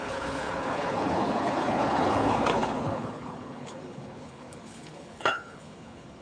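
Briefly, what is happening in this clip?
A vehicle passing by.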